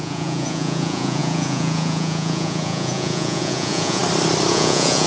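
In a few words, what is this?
vehicle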